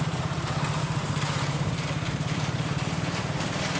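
Motorcycle engine running close by, a loud, steady low drone.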